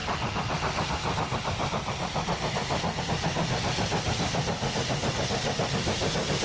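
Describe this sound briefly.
LSWR T3 class 4-4-0 steam locomotive No. 563 working a train towards the listener.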